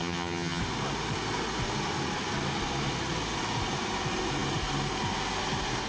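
Modified UAZ-469 off-road truck's engine running steadily under load as the truck crawls through deep mud.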